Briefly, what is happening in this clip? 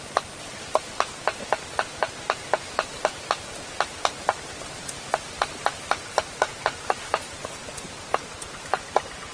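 Knife chopping garlic on a round wooden chopping block.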